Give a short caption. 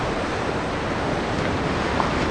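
Ocean surf washing steadily.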